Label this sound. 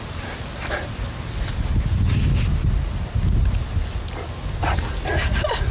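dog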